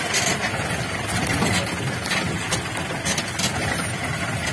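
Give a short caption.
A jeep's engine running under load as it drives over a rough dirt track, heard from inside the cab, with frequent knocks and rattles as the vehicle jolts over bumps.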